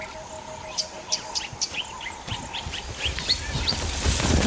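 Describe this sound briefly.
Small birds chirping over a quiet bush background.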